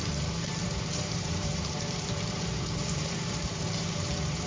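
Sliced onions frying in hot cooking oil in a steel pot, a steady sizzle and crackle, with spice powders freshly sprinkled over them.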